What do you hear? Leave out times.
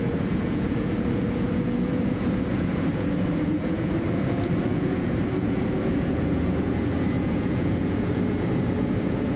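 Cabin noise of a Boeing 787-10 airliner taxiing: a steady rumble and hiss.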